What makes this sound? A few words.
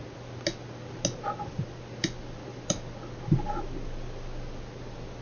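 computer mouse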